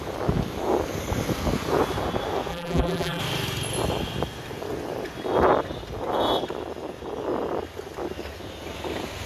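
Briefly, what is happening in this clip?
City street traffic of cycle rickshaws and auto-rickshaws heard from a moving vehicle, with wind gusting on the microphone in swells.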